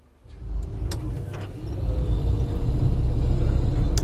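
Tour boat engine run up in reverse to brake for small craft ahead: a low rumble that starts about half a second in and grows louder, with a few sharp clicks.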